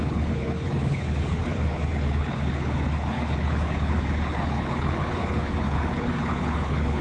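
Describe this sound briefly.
Northern class 195 and class 158 diesel multiple units running, a steady low engine hum.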